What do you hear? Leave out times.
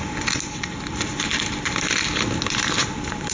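Small clear plastic zip-lock bag crinkling and rustling as fingers handle it, with a few light clicks.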